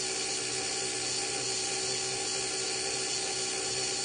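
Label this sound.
buzzer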